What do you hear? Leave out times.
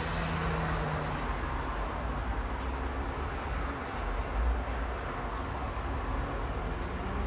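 Wind buffeting the microphone over a steady wash of distant city traffic.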